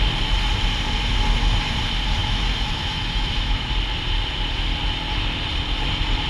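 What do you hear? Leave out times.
Dual-sport motorcycle under way: a steady rush of wind over the camera microphone, with the single-cylinder engine faintly underneath, its pitch shifting now and then as the revs change.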